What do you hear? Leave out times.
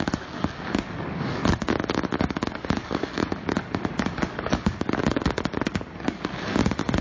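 Aerial fireworks display: a dense, continuous barrage of bangs and crackling bursts.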